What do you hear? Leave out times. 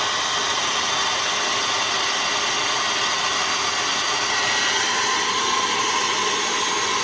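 Handheld heat gun running steadily, a loud rush of air with a high whine, blowing on a car headlamp to soften its sealant so the lens can be pried off.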